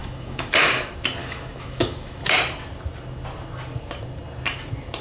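Kitchen knife slicing mushrooms and striking a glass chopping board: sharp clicks, two loud ones about a second and three quarters apart with lighter taps between.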